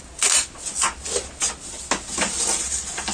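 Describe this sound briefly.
Paper sheets being pulled off a wall and handled.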